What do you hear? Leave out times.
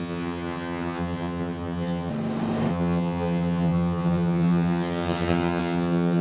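GMC Syclone's turbocharged 4.3-litre V6 heard from inside the cab at racing pace. The engine note climbs repeatedly under acceleration and drops sharply at each shift or lift.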